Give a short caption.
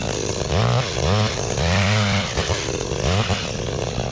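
Gas-powered string trimmer, its engine revving up and easing off again and again as it cuts grass around the base of shrubs.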